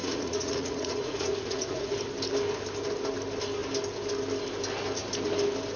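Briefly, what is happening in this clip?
Ambient soundtrack.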